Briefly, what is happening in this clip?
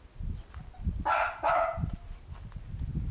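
An animal gives three short, loud calls: two in quick succession.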